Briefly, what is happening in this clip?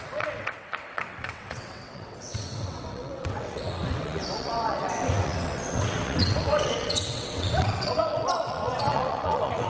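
Basketball bouncing on a hardwood court floor during a game.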